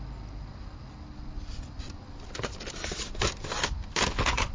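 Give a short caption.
Handling noise close to a pocket camcorder's microphone.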